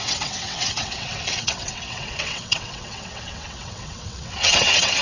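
Ford front wheel hub and brake rotor spinning freely, giving scattered metallic clicks that come further apart as it slows. About four and a half seconds in, a louder rushing noise takes over.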